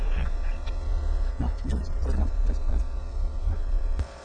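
Loud, steady, low electrical mains hum that cuts off abruptly about four seconds in.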